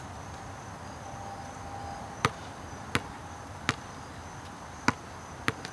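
A basketball bouncing on a hard outdoor court: four separate dribbles, starting a little before halfway through, with a steady high insect chirr underneath.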